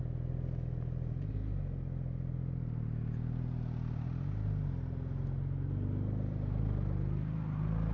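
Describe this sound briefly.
Porsche 992 Turbo S's twin-turbo flat-six breathing through an Akrapovic titanium exhaust: a steady low engine note at low revs.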